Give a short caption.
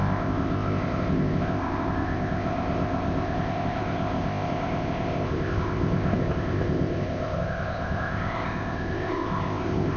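Motorcycle engine at high revs under acceleration.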